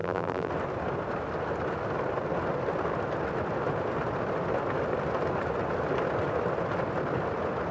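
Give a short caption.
Waterfall cascading over rocks.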